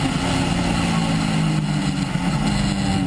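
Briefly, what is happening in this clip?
Caterham R300 engine with an un-silenced exhaust, heard from the open cockpit, revving hard under acceleration. Its pitch climbs and drops back at each gear change.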